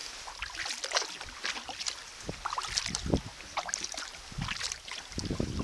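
Kayak paddling on open water: irregular splashes and drips of water off the paddle blades over a steady hiss. Wind buffets the microphone in low rumbles near the end.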